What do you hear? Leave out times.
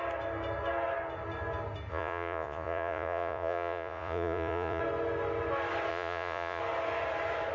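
Amtrak Silver Star locomotive's multi-chime air horn giving a horn show: many short and long blasts.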